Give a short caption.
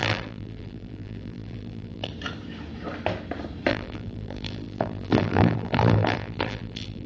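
Aluminium pressure cooker lid being handled and turned over on a table, its rubber gasket pulled off: a string of irregular metal knocks, clinks and clicks.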